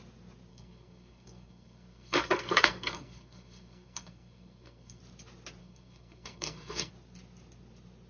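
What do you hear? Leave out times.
Small steel bolts clinking and jingling as they are handled at a transmission case, in a few short clusters.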